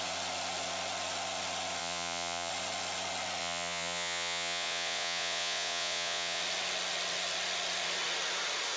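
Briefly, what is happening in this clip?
Williams WR27 APU gas turbine running at governed speed with a loud steady hum from its stalled load compressor, the bleed closed off.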